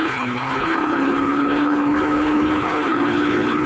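Sinnis RS125 125cc motorcycle engine running under way, its pitch rising a little about a second in and dropping a little after three seconds in.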